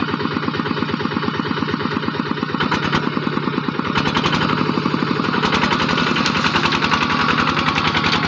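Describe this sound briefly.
Single-cylinder diesel engine of a two-wheel walking tractor running with a rapid, even thudding while hauling a loaded trailer out of mud.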